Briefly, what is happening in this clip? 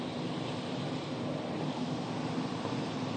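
Steady drone of a restaurant kitchen's ventilation and extractor fan, with a few faint clinks of kitchen utensils.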